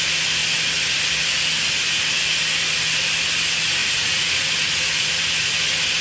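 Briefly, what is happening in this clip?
Compressed air escaping in a steady, unbroken hiss, with a low steady hum beneath it.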